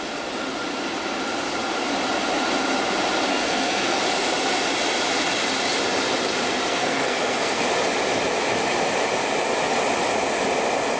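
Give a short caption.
A locomotive-hauled freight train carrying new Tobu 500 series cars passes at speed.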